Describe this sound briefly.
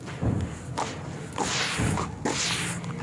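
Handfuls of dry sand and cement powder being scooped and dropped back into a basin. There are several soft thuds and crunches as the handfuls land, with a hiss of falling powder.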